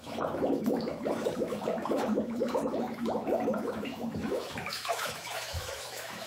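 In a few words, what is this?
bathwater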